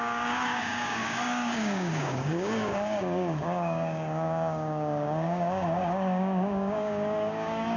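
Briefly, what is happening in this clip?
Fiat Seicento rally car engine revving hard, its pitch climbing and dropping again and again as it accelerates, changes gear and lifts off for corners.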